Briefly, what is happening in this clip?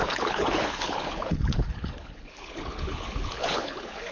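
Shallow sea water splashing and sloshing around boots as a person wades, with gusts of wind buffeting the microphone.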